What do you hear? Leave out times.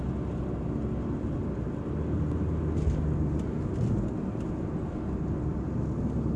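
Steady low rumble of a car's engine and road noise heard inside the cabin while driving, with a person's voice over it.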